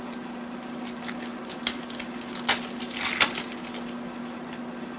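Foil wrapper of a basketball trading-card pack crinkling and tearing open, with scattered crackles that are densest and loudest about two and a half seconds in.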